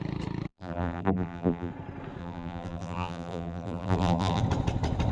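A small engine running. The sound cuts out suddenly just under half a second in, then an engine is heard again and gets louder from about three and a half seconds in, with a fast, even pulsing beat.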